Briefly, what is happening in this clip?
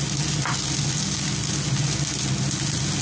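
Chicken masala sizzling in a hot pan as soaked rice flakes are tipped in from a bowl.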